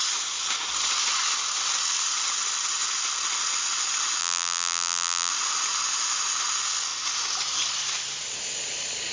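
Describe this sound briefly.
Dental surgical suction tip hissing steadily as it draws air and fluid from the implant site, its level dropping and returning a few times.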